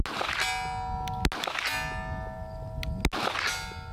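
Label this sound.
pistol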